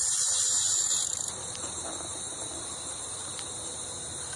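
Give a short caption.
Field insects trilling steadily in high, unbroken tones.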